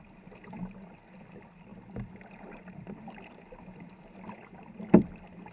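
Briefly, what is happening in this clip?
Paddle strokes of a crew paddling a 24-foot wooden war canoe: water swishing along the hull.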